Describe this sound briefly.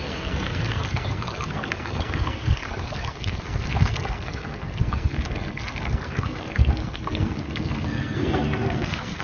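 Stainless steel utensils being scrubbed by hand in a large steel basin.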